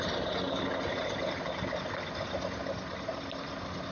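Scania 770 S's V8 diesel truck running at low speed as it drives past pulling a loaded low-loader trailer: a steady, hissy engine and road noise that gradually fades.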